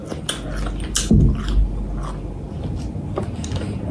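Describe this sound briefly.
Close-up eating sounds of a fried pork chop: the crispy coating crackling as it is torn and bitten, with chewing and lip smacking.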